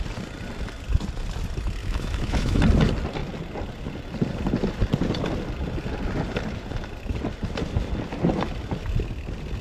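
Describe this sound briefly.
Mountain bike riding down rough trail: steady rumble and rattle of tyres and frame over dirt and rocks, broken by louder jolts from bumps.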